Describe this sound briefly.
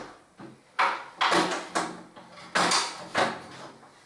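Knocks and clunks of a scaffold plank being lifted and set down on a work platform, about eight separate hits with a short ringing after each.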